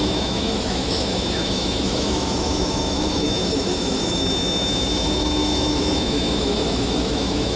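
CNC lathe turning a threaded brass bushing: the spindle spins the part while the tool cuts under coolant spray, a steady machine noise with a constant high whine.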